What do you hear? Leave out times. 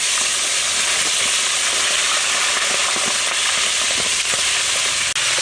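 Quail pieces deep-frying in hot oil in a wok.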